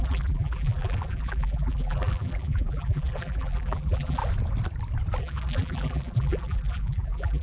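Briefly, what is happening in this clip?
Kayak paddling on open water: irregular splashes of the paddle and water slapping the hull. Under it runs a steady low rumble of wind on the microphone.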